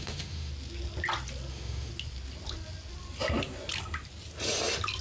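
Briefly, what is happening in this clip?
Wet fingers rubbing and squeezing soft, slippery bath bomb residue, giving faint, scattered wet clicks and squishes.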